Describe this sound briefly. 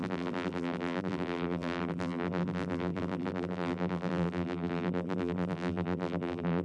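Aerial fireworks display: a rapid barrage of shell bursts and crackling.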